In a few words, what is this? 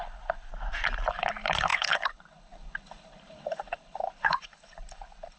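water splashing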